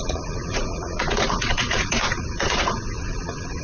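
Computer keyboard typing: a quick run of keystrokes, most of them packed between about one and three seconds in.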